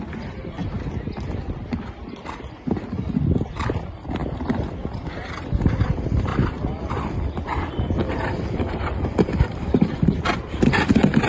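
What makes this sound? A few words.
horse hooves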